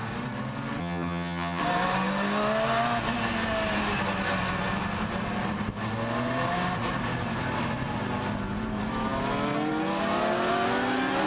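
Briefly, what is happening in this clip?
Lotus Exige race car's engine heard from inside the cockpit at full throttle, revving up through the gears: the pitch climbs steadily, drops sharply at each upshift.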